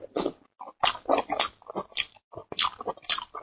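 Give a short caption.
Close-miked ASMR chewing of pork and rice: a rapid run of wet mouth clicks and smacks, with three louder, longer crunchy chews.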